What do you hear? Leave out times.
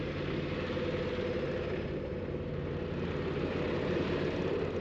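Semi-truck diesel engine idling steadily.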